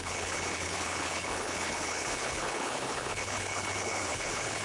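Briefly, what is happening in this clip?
A power tool running steadily.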